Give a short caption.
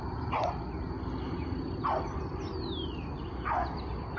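Beagle pups barking on a rabbit's track.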